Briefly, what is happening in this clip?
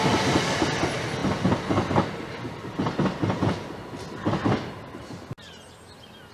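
Southern passenger train running past the platform and away: a rising whine over the rumble of the wheels.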